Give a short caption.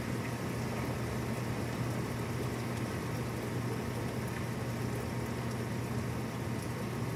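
Steady rain falling in a thunderstorm.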